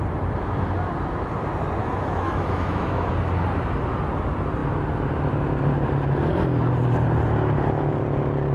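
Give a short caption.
Road traffic on a multi-lane city street: steady engine and tyre noise from passing cars and motorcycles.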